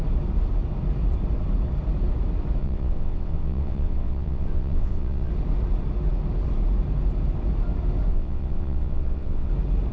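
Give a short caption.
Steady low rumble inside the cabin of an Airbus A321-211 airliner, from its engines and airflow.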